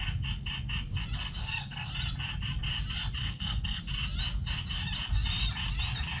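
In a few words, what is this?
bird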